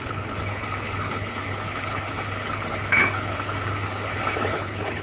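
Chicken korma gravy bubbling and sizzling in an aluminium pot, a steady hiss, with one short clack about two and a half seconds in.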